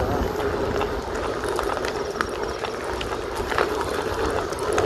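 Electric unicycle riding along: steady rolling noise with a low hum, wind rumble on the microphone and scattered light clicks.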